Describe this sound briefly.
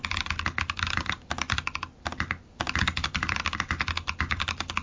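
Continuous fast typing on a mechanical keyboard with lubed Gazzew Boba U4T tactile switches, KAT-profile blank keycaps and lubed Cherry plate-mount stabilizers in an NK65 Entry Edition case, giving deep "thonky" keystrokes.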